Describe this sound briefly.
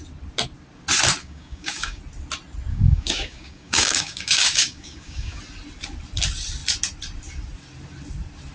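Irregular clicks, taps and crinkles of small plastic LEGO minifigure pieces and their blind-bag packaging being handled.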